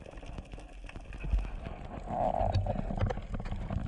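Underwater ambience picked up by a submerged camera: a low rumble of moving water with many scattered sharp clicks and knocks, and a brief muffled hum about two and a half seconds in.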